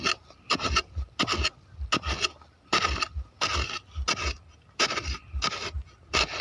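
Long-handled narrow digging blade jabbing and scraping into dry, sandy soil in quick repeated strokes, about two a second.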